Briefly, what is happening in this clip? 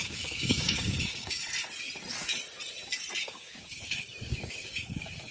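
Camel-drawn wooden cart rolling past on a paved road, its wheels and frame rattling and clattering.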